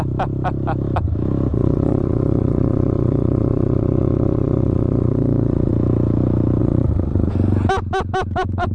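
ATV engine running steadily under way, with two stretches of rapid pulsing, one at the start and one about seven and a half seconds in.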